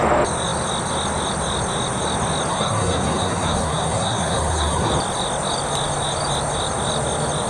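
Chorus of insects: a steady high trill with a pulsing chirp beneath it, about three pulses a second, over a low rumble of distant road traffic.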